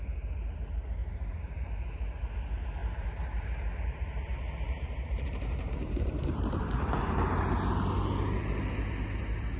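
A car passes on the road, its tyre and engine noise swelling and then falling away about five and a half to eight and a half seconds in, over a steady low rumble.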